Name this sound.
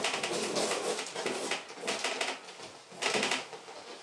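paintbrush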